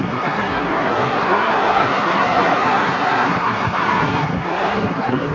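Jet engines of a Boeing 777-300 at takeoff thrust: a steady, even roar with faint humming tones in it, as the airliner rolls down the runway, rotates and lifts off.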